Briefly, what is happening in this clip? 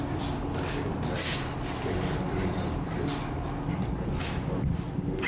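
Press cameras' shutters clicking now and then over a low murmur of voices in a room.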